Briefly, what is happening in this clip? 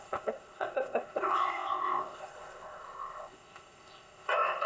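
Chickens calling.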